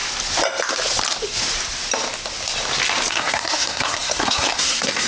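Small hotel items (toiletry bottles, a drinking glass, soap) being picked up and put into a fabric bag: a run of irregular light clinks, knocks and rustles.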